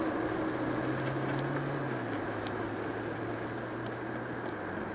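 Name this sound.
e-bike ride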